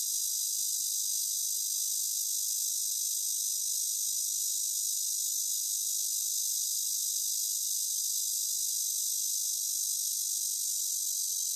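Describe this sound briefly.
A cicada singing close by.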